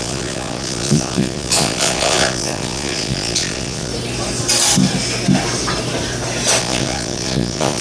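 Hands working a wet clay coil on a cloth-covered worktable, giving a few faint soft knocks and rubs over a steady low room hum.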